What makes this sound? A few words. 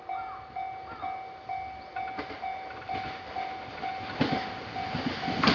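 level crossing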